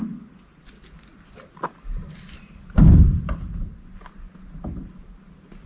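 A few light knocks and clunks, with one heavy, loud thunk about three seconds in.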